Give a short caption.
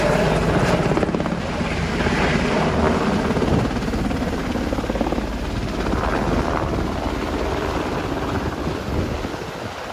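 A naval Seahawk helicopter flying low overhead, its rotor chopping steadily in a dense pulsing beat.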